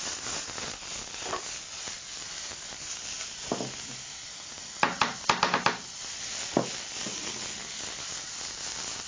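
Mushroom pieces sizzling in hot oil in a frying pan, a steady hiss, with a quick run of sharp clicks about five seconds in.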